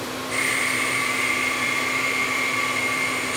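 A steady high-pitched motor whine, silent at first, starting about half a second in and cutting off near the end, over a constant low hum.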